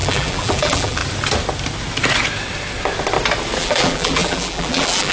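Playing cards being laid down one after another on a table as a player shows his hand: a quick, uneven run of light slaps and clicks, the sharpest about four seconds in.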